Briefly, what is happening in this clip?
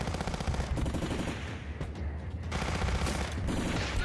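Several long bursts of rapid automatic gunfire, with short breaks between them, over a steady low rumble.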